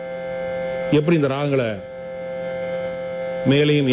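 Harmonium holding a steady drone of sustained notes, with a man's voice coming in briefly about a second in.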